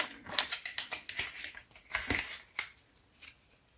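Thin plastic sheet cut from a yogurt cup crinkling and rustling as it is bent and rolled into a tube by hand: a run of faint scratchy crackles that stops after about three seconds.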